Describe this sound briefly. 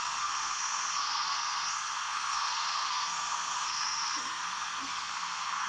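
27 MHz superregenerative receiver hissing loudly and steadily, the typical super-regen hiss, with a high whistle that slides down and back up several times as the receiver is tuned.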